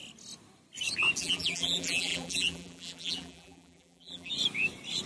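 Bare hands digging and scooping wet mud in three bouts, the longest about a second in, with bird chirps over them.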